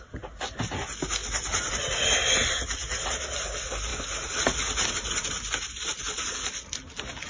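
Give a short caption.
Scratchy rubbing and dabbing of a paint sponge pressed through a plastic stencil onto a glossy book page, along with the rustle of stencils and paper being handled. It stops and starts repeatedly, with a few sharp clicks.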